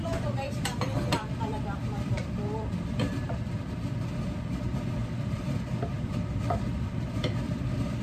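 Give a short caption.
Green beans and pork sizzling in a frying pan over a steady low hum.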